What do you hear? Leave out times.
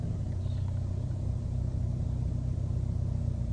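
Steady low rumble of a car heard from inside the cabin.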